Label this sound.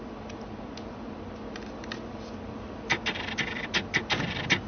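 hand handling wax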